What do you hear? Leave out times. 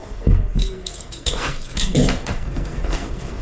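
Crinkling and rustling of clear plastic shrink wrap and foil trading-card packs being handled and torn open.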